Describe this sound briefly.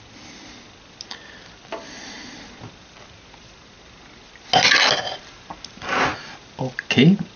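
Metal palette knife spreading whipped cream over a cake, soft and faint.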